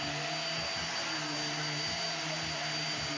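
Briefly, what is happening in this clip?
Bagless upright vacuum cleaner running steadily while it is pushed back and forth over carpet: a constant motor whine over a lower hum that shifts with each push and pull.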